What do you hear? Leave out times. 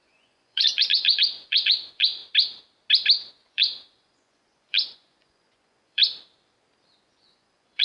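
Caged decoy songbird calling in short, sharp chip notes.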